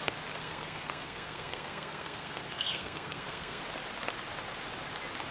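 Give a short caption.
Steady heavy rain falling, an even hiss.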